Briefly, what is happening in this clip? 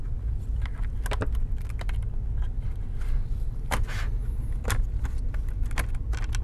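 Scattered small clicks and taps of a pry tool working the CPU fan connectors and heatsink inside an opened ASUS ROG Zephyrus G14 laptop, over a steady low hum.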